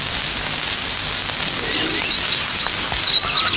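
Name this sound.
birds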